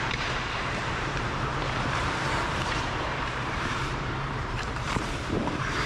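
Hockey skates scraping and carving the ice as a steady hiss over a low steady hum, with one sharp knock about four and a half seconds in as play reaches the net.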